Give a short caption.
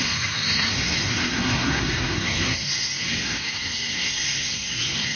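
Double-stack intermodal well cars rolling past: a steady rumble of steel wheels on rail, with high-pitched wheel squeal ringing over it.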